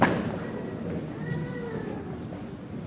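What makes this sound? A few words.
room ambience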